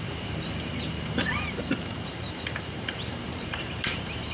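Birds chirping and trilling faintly over quiet outdoor background noise, with a few soft clicks and one sharp click about four seconds in.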